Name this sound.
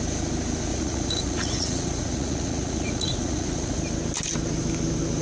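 camera shutter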